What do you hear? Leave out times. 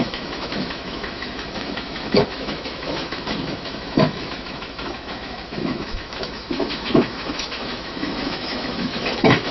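Scattered soft taps, clicks and shuffling of movement and handling.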